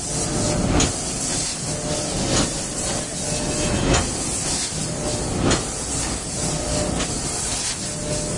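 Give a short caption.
Laser tube cutting machine at work: a steady high hiss of assist gas at the cutting head.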